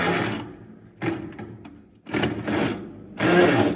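A hand rubbing and turning the pulsator at the bottom of a top-loading washing machine's stainless-steel drum. It makes a rasping, whirring stroke about once a second, four strokes in all.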